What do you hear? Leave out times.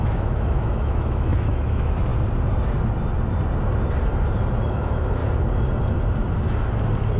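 Steady low rumble of vehicle engine and road traffic noise while driving.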